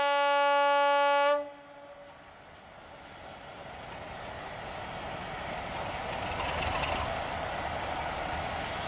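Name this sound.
diesel locomotive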